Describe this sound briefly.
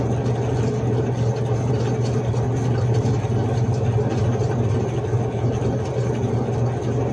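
Steady low background hum from a running machine or appliance, unchanging in level and pitch.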